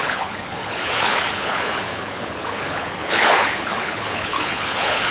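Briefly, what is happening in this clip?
Sea washing over a shingle beach.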